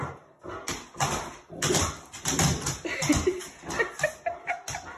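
A large dog's paws and claws scuffling and clicking on a laminate floor during rough play with a person, as a string of irregular knocks and scrapes.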